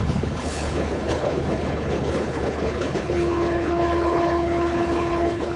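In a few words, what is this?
train horn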